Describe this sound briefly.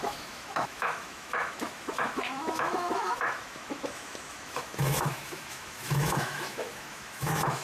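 Large kitchen knife chopping raw meat on a wooden cutting board.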